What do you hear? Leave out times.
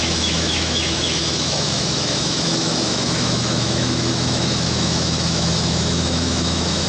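Summer garden ambience: a steady buzz of insects and crickets.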